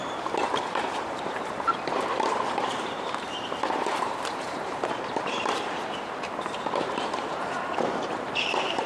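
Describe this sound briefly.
Tennis balls struck and bouncing on hard courts.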